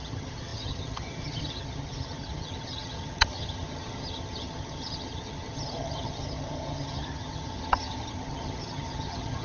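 Steady low hum of a distant fire truck's engine running its pump, under constant high chirping of birds; three brief sharp clicks stand out, about a third of the way in, most of the way in and just before the end.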